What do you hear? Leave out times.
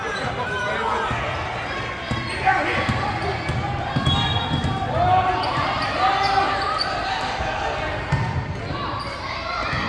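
A basketball being dribbled on a hardwood gym floor, with players and spectators calling out and chattering throughout, echoing in a large gym.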